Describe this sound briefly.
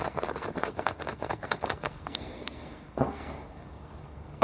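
Dry groundbait being shaken from a plastic bag into a plastic measuring jug: a faint patter of crumbs with crinkling of the bag.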